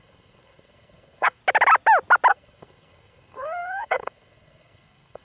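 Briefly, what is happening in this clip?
Leach's storm petrel calling close up from inside its burrow.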